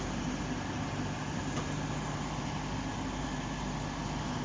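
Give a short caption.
Class 222 Meridian diesel multiple unit's underfloor diesel engines running steadily with an even, low hum.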